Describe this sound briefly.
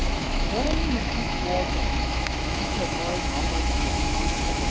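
Wheel loader's diesel engine running steadily as its raised bucket tips aggregate into a concrete batching plant's hopper.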